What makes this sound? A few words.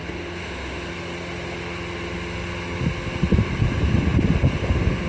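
wind noise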